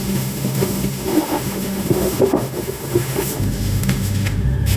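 Water from a garden hose pattering onto a dryer part and the wet pavement, with a few sharp ticks around two and a half seconds in. A low rumble comes in about three and a half seconds in.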